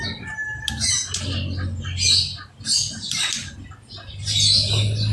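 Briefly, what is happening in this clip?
Chickens clucking and calling again and again in the background. A few sharp clicks come as the plastic back cover of an LED TV is handled, over a steady low hum.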